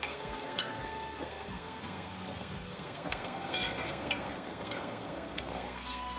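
Potato chips deep-frying in a pan of hot oil, a steady sizzle, with a few sharp clicks.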